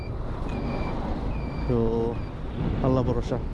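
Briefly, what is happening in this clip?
TVS Stryker 125cc single-cylinder motorcycle running at road speed, its engine and wind noise steady and loud.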